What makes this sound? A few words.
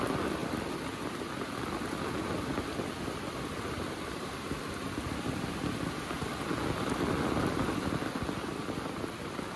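rain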